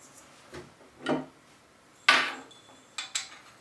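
Handling noise from a security camera's mounting base and wall plate being fitted together: a few knocks and clicks, the loudest a sharp clack just over two seconds in.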